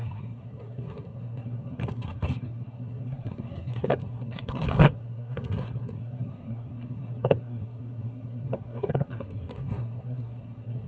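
Bubble wrap and packing tape being cut with scissors and pulled off a cardboard box: scattered crinkles, scrapes and snips, the loudest about four and a half seconds in, over a steady low hum.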